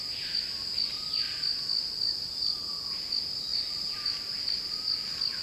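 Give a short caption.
Forest insects trilling in a steady, high, pulsing chorus.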